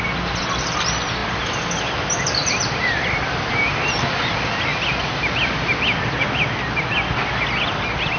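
Birds chirping, many short calls over a steady outdoor hiss.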